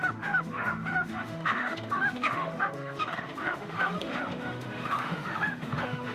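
A flock of white domestic turkeys calling, many short overlapping calls several a second.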